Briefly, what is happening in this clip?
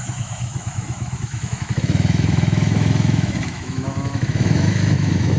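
Motorcycle engine running steadily as the bike is ridden along a road, with a constant rushing noise.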